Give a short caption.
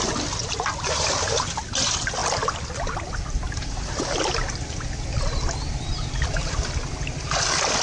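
Shallow pond water splashing and sloshing in irregular bursts as hands grope through it for fish.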